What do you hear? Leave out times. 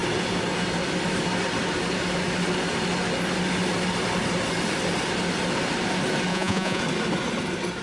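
BCNA covered freight wagons rolling past, their wheels clattering and rumbling on the rails over a steady hum.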